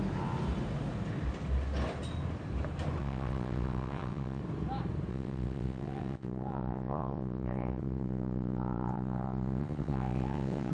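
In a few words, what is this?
vehicle engine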